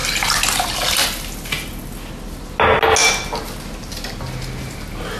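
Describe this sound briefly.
Water poured into a steel wok of vegetables trickles and tails off.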